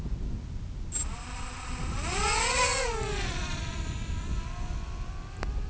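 Brushless motors of a 4S FPV quadcopter whining. The pitch rises to a peak about two and a half seconds in, then falls and settles into a steadier whine, over a steady rumble of wind on the onboard microphone.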